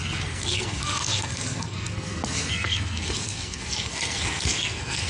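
Small birds chirping over and over, quick high chirps, over a low steady hum. A single sharp click about two seconds in.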